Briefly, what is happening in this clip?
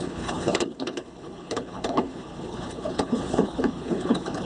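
Stick welding arc crackling as nuts are welded onto a steel pipe, over a steady low hum.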